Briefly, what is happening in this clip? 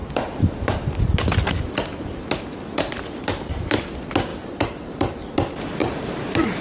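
A hammer striking volcanic rock.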